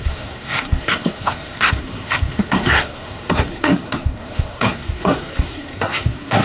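Metal spatula scraping and knocking against a frying pan as fried rice is stir-fried, in irregular strokes about two a second, over a low sizzle of the rice frying.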